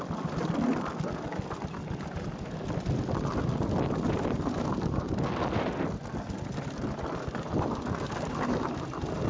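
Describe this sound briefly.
Wind buffeting the action camera's microphone over a steady rumble and clatter of a wheeled fishing cart rolling over wooden pier planks.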